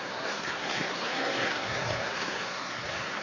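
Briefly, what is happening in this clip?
A church congregation laughing and applauding in response to a joke.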